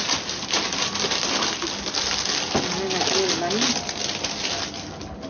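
Crinkling and rustling of plastic packaging and clothing being handled, in irregular quick crackles.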